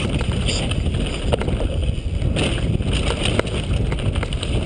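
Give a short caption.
Downhill mountain bike ridden fast on a dirt forest trail, heard from a camera mounted on the rider or bike: a steady rumble of wind on the microphone and tyres on dirt, with frequent rattling knocks from the bike over bumps and roots.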